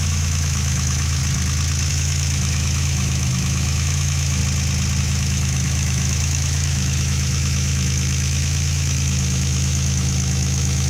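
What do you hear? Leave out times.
Turbocharged engine idling steadily after a cold start, with an even high hiss over the low running note.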